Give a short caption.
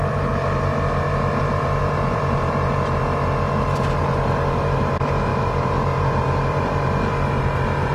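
Two 12-volt piston air compressors, an ARB CKMA12 and an ALL-TOP portable, running together while inflating a truck tire from flat. A steady motor hum with a fast, even pulsing from the pistons.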